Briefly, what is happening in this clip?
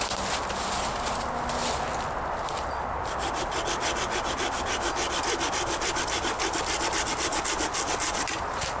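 Dry dead branches being gathered for firewood: wood scraping and rubbing, with a few sharp cracks of dry wood snapping.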